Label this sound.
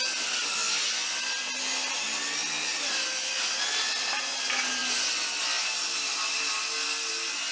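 circular saw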